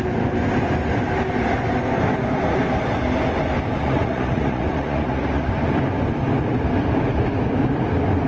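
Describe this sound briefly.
Passenger train pulling out of an underground station, its coaches rolling past with a loud steady rumble.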